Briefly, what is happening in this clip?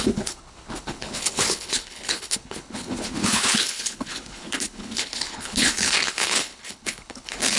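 A cardboard mailing box being torn open by hand.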